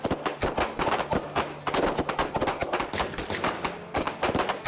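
Several handguns firing at once in a rapid, uneven string of overlapping shots, several a second.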